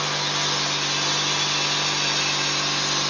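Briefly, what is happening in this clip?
Small 18-horsepower engine of a Wood-Mizer sawmill, just started, running at a steady speed.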